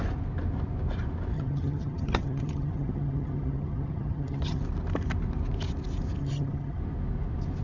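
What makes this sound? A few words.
card holder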